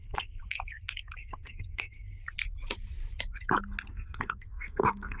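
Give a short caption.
A cat eating raw beef close up: quick wet chewing and licking clicks that go on without a break, with a few louder smacks now and then.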